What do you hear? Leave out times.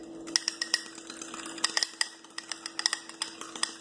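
Eggs being beaten by hand in a small glass bowl, the utensil clicking rapidly against the glass with a few short pauses, over a steady low hum.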